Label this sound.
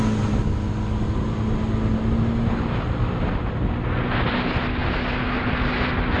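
jet ski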